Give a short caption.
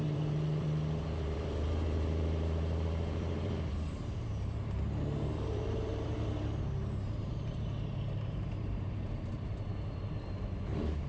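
Freightliner Classic XL semi truck's straight-piped diesel engine pulling down the road, its steady note stepping up and down in pitch several times.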